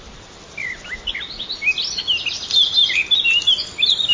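Small birds singing in a forest, many quick chirping and sliding whistled notes overlapping. About three and a half seconds in, a steady high-pitched insect-like buzz joins them.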